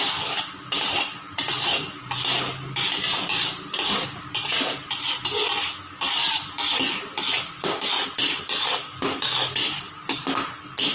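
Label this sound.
stirring utensils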